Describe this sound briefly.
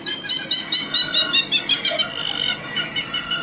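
Hamerkop giving its laughing call.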